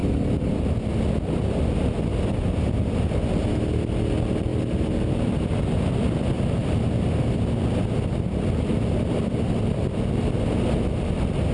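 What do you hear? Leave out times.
Honda Varadero 1000's carbureted V-twin engine running while under way on the road, with a heavy rush of wind on the on-board microphone. The engine note drifts up and down a little now and then.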